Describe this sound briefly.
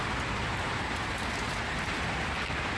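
Steady road traffic noise from a busy city street: an even rumble and hiss of passing vehicles with no break.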